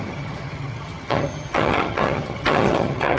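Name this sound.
construction knocks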